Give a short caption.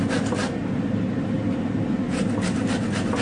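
Pear being grated on a stainless steel box grater.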